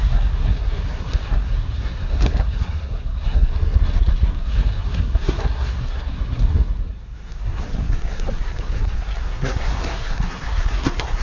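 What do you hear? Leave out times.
Strong gusty wind buffeting a camera microphone with a heavy low rumble, over waves splashing against shoreline rocks.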